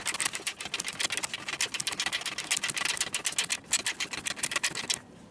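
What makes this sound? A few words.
ratchet wrench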